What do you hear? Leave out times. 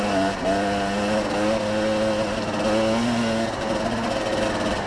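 Two-stroke single-cylinder engine of a 2005 Kawasaki KDX220R trail bike under way.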